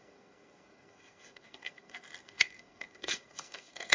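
Hands fitting a plastic cordless-drill battery-pack shell over its insert: faint rubbing and rustling with a few small plastic clicks, starting about a second in.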